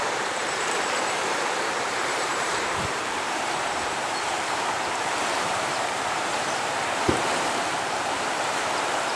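The Arkavathi river in flood, overflowing its banks: a steady, even rush of fast-moving brown water. Two faint brief knocks come about two and a half seconds in and near the end.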